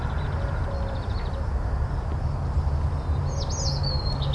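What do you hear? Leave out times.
Birds chirping and calling over a steady low outdoor rumble.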